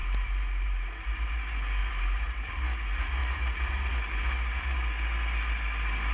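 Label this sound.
motorcycle engine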